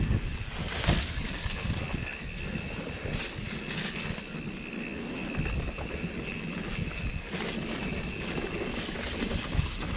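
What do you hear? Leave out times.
Wind buffeting the microphone, an irregular low rumble, over a steady high whine.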